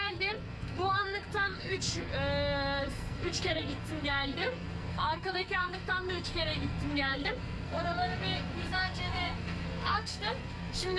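A woman talking over a tractor engine running steadily, heard from inside the cab.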